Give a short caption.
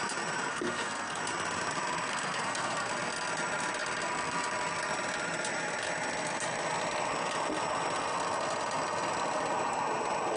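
Thin stream of tap water running from a faucet into a sink: a steady splashing hiss, with scattered faint ticks.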